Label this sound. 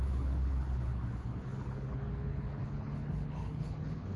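crossing bell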